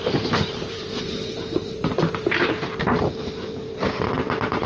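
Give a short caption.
Thin paper board-game map sheets being handled and flipped.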